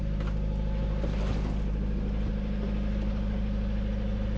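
Fishing boat's engine running steadily, with a few soft knocks as fish are tipped out of a crate onto the deck.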